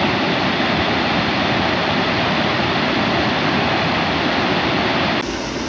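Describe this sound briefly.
Muddy floodwater pouring over a rocky ledge, a steady dense rush of water.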